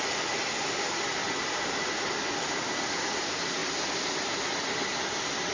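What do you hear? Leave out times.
Stainless steel air-bubble vegetable washing machine running: a steady rushing noise of its blower and bubbling water, with a faint high whine.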